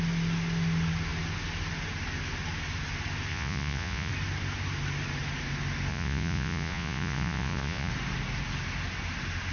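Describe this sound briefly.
Steady background hiss with a low droning hum under it.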